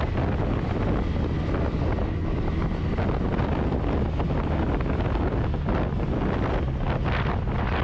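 Wind buffeting the microphone on a moving motorcycle, a steady low rush over the sound of the motorcycle running, with a few brief gusts near the end.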